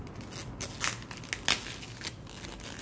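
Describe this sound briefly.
Camera packaging being handled as the camera body is unwrapped.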